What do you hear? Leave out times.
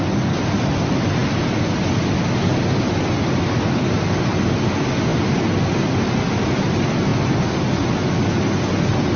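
Mushroom pre-cooking line running: a loud, steady, even machine noise, deepest in the low range, with no separate knocks or clicks.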